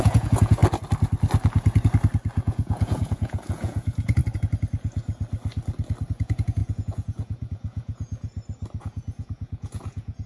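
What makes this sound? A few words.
motorcycle engine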